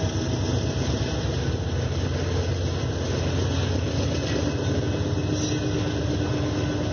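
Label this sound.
freight train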